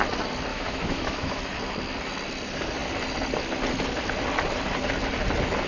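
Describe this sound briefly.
Yeti SB165 mountain bike riding fast down a rocky dirt trail: tyres crunching over gravel, with clicks and rattles from the bike over bumps and wind buffeting the microphone.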